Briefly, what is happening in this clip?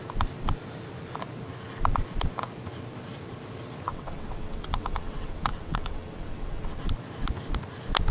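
Stylus tapping and scratching on a tablet while handwriting: a scattered series of light, irregular clicks and taps.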